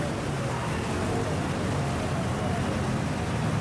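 Steady rush of floodwater, with vehicles churning through it and indistinct voices in the background.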